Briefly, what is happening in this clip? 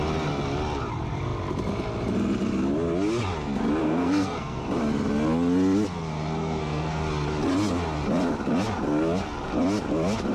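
Motorcycle engine under way, revving up and dropping back again and again as it accelerates and shifts.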